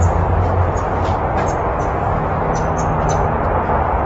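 Steady background hiss and low hum of a covered patio, with a scattering of faint, short, high-pitched chirps.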